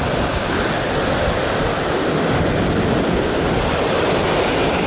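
Ocean surf breaking and washing over coastal rocks in a steady rush, with wind buffeting the microphone.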